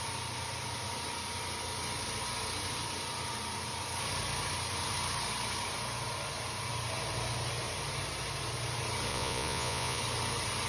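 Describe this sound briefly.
XL Pro floor scrubbing machine running steadily, its motor giving a steady hum with a faint whine while its pad scrubs wet, soapy floor tile.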